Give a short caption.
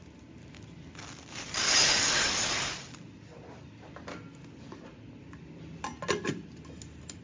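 Small dried beans poured in several pours into a stainless steel bowl, a rattling hiss of hard grains hitting metal, loudest on the first and last pours.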